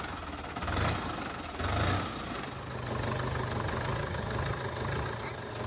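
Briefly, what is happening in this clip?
Swaraj tractor's diesel engine started with the ignition key: a few clicks of the key.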